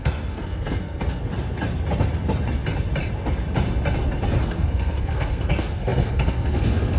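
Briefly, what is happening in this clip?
Freight train wagons rolling past close by: a steady rumble of steel wheels on the rails, with a continuous run of clicks as the wheels pass over rail joints.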